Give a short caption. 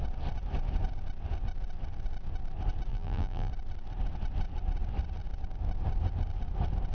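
Steady road and engine noise inside a moving car's cabin: a heavy low rumble with a steady mid-pitched hum.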